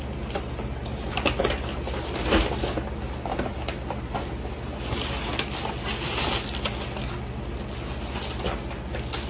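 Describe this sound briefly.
Paper and plastic takeout bags rustling and crinkling in bouts as food containers are pulled out, over a steady low hum.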